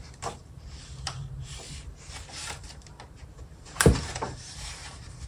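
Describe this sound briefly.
Pages of a hardcover book being turned and smoothed flat by hand.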